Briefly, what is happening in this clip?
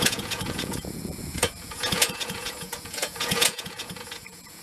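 212cc single-cylinder small engine fed by a wood gasifier being pull-started over and over.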